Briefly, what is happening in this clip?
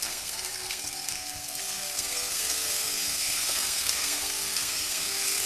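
Chopped tomatoes and onions sizzling in hot mustard oil in an aluminium kadai, stirred with a metal spatula that scrapes against the pan.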